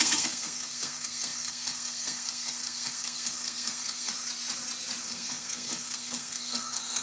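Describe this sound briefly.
Small single-cylinder model steam engine running on compressed air, a fast, even beat of exhaust puffs over a hiss of air.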